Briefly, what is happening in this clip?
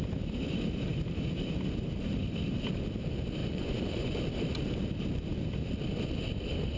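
Airflow of a hang glider in flight rushing over the glider-mounted camera's microphone: a loud, steady wind roar, heaviest in the low end.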